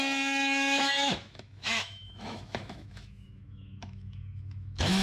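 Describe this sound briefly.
DeWalt oscillating multi-tool plunge-cutting a vinyl floor plank with a somewhat dull blade, a steady high buzz.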